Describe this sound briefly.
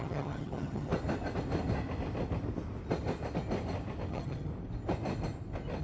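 Norfolk Southern intermodal train's container well cars rolling past: a steady rumble of wheels on rail.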